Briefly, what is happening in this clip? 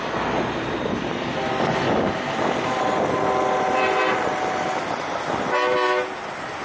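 Semi trucks driving past with their engines running, and air horns sounding.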